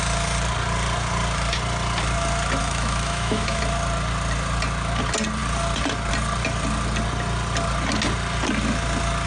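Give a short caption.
Kellfri ATV backhoe's engine running steadily while it digs.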